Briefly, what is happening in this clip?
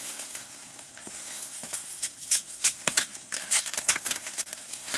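Dry bamboo leaves and stems rustling and crackling as someone pushes through a bamboo thicket and handles freshly cut bamboo shoots, with many sharp irregular snaps and crunches.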